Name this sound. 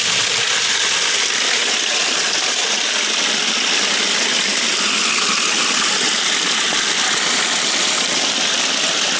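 noise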